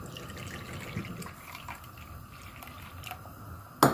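Liquid poured from a stainless steel tumbler into a small plastic measuring cup: a faint trickle and splash. About four seconds in, a sharp knock as the steel tumbler is set down on the counter.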